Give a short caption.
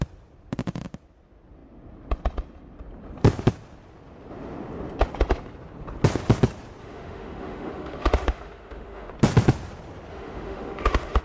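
Aerial firework shells bursting.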